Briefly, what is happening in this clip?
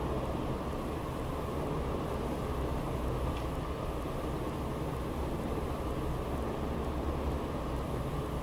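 Steady loud rumble with a low hum underneath.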